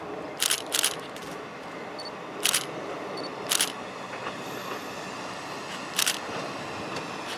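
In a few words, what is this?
camera shutter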